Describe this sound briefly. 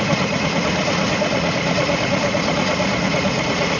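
Multi-needle embroidery machine stitching lettering into a shoe upper, a fast, steady needle clatter.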